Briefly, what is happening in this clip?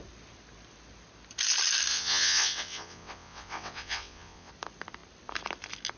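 Hands working glossy white slime in a glass dish, giving a series of crackling, crinkling squishes and sharp clicks, with small plastic containers being opened.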